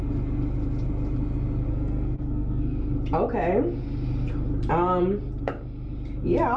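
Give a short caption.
Portable water flosser's pump running with a steady hum on its standard setting while it jets water in the mouth, with a few short vocal sounds over it.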